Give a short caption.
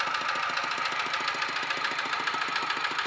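Two-wheel walking tractor's single-cylinder diesel engine chugging with a fast, even knock while the tractor pulls a loaded trailer along the road, growing louder as it comes up and passes.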